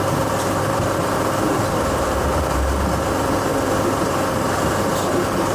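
A 16 mm film projector running: a steady mechanical whir with a constant hum.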